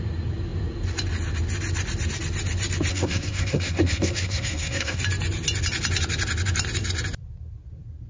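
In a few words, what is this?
toothbrush scrubbing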